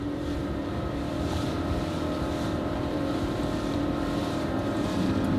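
Yamaha Enduro 40 two-stroke outboard motor running steadily at cruising speed, pushing a small wooden fishing boat, with the rush of its wake.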